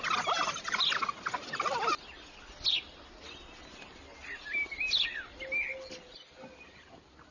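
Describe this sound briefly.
African wild dogs and a spotted hyena squabbling: a dense run of high-pitched chirping, squealing calls that stops abruptly.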